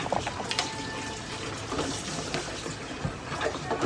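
Running, splashing water with scattered small clicks.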